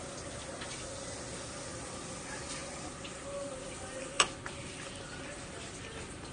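Metal spoon stirring yogurt and spice powders in a glass bowl, with one sharp clink of spoon on glass a little past halfway and a few fainter taps, over a steady background hiss.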